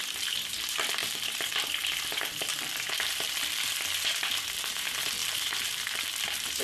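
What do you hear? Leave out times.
Chunky-cut cabbage sizzling in hot olive oil in a frying pan, a steady hiss full of sharp crackles and pops.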